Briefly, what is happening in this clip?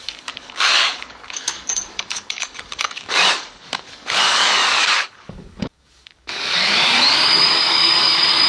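Cordless drill running a countersink bit into screw holes in a wood panel, in several short runs. Each run has a whine that rises as the motor spins up, and clicks and knocks of handling come in between. The screw heads were not sitting flush, so the holes are being countersunk.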